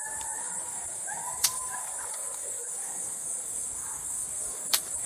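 Steady high-pitched drone of insects, with two sharp clicks, about one and a half and four and a half seconds in.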